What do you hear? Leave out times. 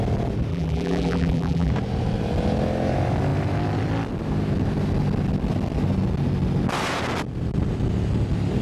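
KTM 1290 Super Duke R's V-twin with a full Akrapovič titanium exhaust, heard from onboard at speed, its pitch rising and falling as the rider works the throttle through the bends. A few short rushes of noise cut in.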